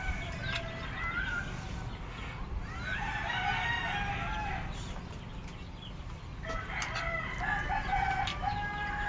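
Rooster crowing, once about three and a half seconds in and again about six and a half seconds in, each crow drawn out.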